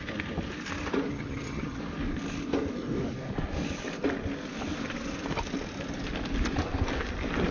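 Norco Range enduro mountain bike rolling down a dirt trail: a steady rumble of tyres and riding noise with scattered clicks and rattles from the bike, growing louder toward the end as it picks up speed.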